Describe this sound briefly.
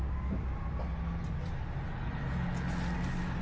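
A steady low mechanical rumble, like a running engine or motor.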